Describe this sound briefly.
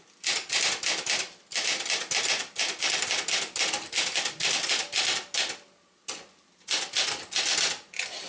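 1980 Brother Accord 10 manual portable typewriter being typed on at a fast, steady pace.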